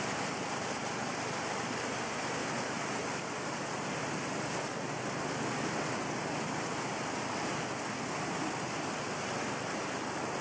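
Muddy floodwater from a river that has burst its bank, rushing and churning through a wooden fence and across a towpath: a loud, steady, unbroken rush of water.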